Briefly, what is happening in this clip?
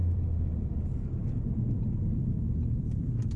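Ford Focus ST's turbocharged four-cylinder engine heard from inside the cabin while driving.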